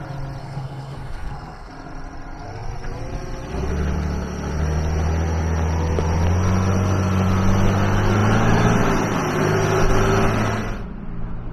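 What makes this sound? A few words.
wheel loader engine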